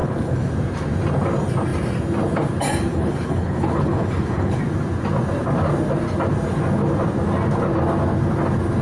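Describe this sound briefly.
Passenger train carriage heard from inside while running.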